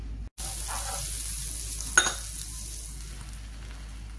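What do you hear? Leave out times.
Melted butter sizzling in a hot pan under a bread sandwich that is being pressed down.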